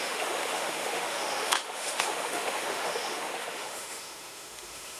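Shallow rocky stream flowing and splashing over stones, with a single sharp knock about two seconds in. The water sound grows quieter near the end.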